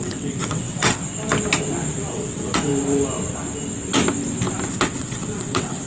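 A screwdriver tightening the small screws of a laptop CPU heatsink: a few sharp, scattered metal clicks of the driver tip on the screw heads, the clearest about a second in, just under three seconds in and about four seconds in.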